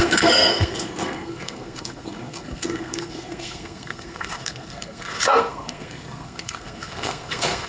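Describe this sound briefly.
Lovebirds giving scattered short, sharp chirps and squawks.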